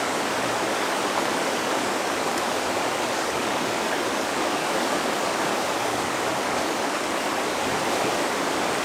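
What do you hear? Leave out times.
Swift river water rushing over rocky shoals, a steady, even rush of water with no change in level.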